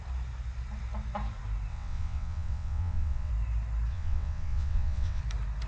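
Wind buffeting the microphone with a steady low rumble. A brief animal call comes about a second in, and a few sharp clicks come near the end.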